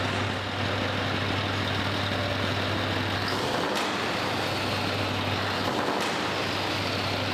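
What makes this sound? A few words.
truck engine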